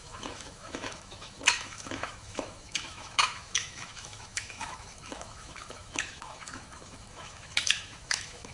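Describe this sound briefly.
A person chewing and eating with their fingers.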